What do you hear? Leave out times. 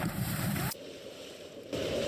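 Wind buffeting the microphone and water rushing past while riding an efoil on the sea, with scattered clicks and knocks.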